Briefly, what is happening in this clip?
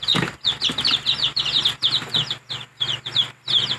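A brood of newly hatched chicks peeping continuously, many quick, high, downward-sliding cheeps overlapping.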